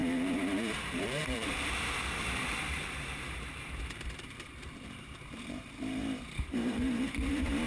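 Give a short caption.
Motocross bike engine revving hard as the rider accelerates, pitch rising and dropping with each gear change, with wind rushing over the helmet-mounted microphone.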